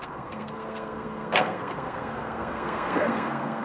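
A microwave oven's door being pulled open, with a single sharp clack of the latch about one and a half seconds in. Steady outdoor background noise with a faint low hum runs beneath it.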